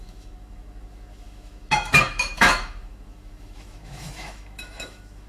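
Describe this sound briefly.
Kitchen dishes and utensils clinking and knocking against bowls.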